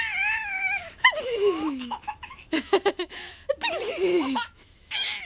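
Playful laughter and high-pitched squeals in several bursts, some sliding down in pitch, with a run of quick giggles near the end.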